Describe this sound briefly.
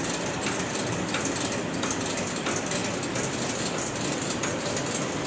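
Long conveyor belt on a plastic-bag printing line running steadily, a continuous mechanical rumble with faint scattered clicks.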